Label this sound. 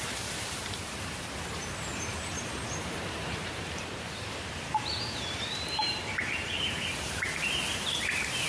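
rain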